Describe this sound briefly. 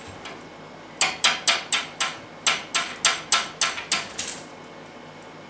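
A ring of metal keys hanging from a glass cabinet door's lock, jangling and clicking against the lock and the glass as a cat paws at them. The sound comes in repeated bursts of rapid clicks, with short pauses between.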